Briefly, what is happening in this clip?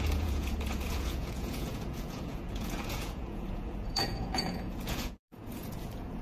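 Ice cubes dropped one at a time into empty drinking glasses, each landing with a sharp clink against the glass.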